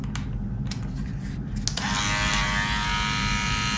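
Handheld rotary tool fitted with a felt polishing ball: a few light clicks as the bit is handled, then the small motor switches on about two seconds in and runs at a steady whine.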